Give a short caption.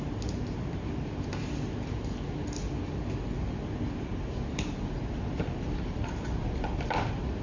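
Steamed mud crab being picked apart by hand and eaten: scattered sharp clicks of shell and a fork against the plates.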